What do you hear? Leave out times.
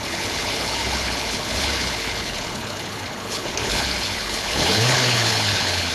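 Maruti Eeco's four-cylinder engine idling steadily.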